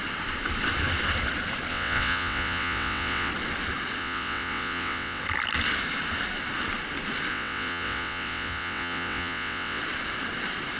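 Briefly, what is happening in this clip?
Whitewater rapids rushing steadily and close as a kayak is paddled through them. A few sudden sharp hits cut through.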